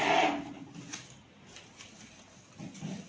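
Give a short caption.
Scissors snipping through folded paper.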